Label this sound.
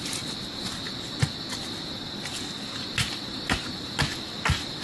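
chopping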